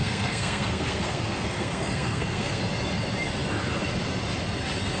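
Intermodal freight cars loaded with containers and trailers rolling steadily past on the track, a continuous rumble of steel wheels on rail.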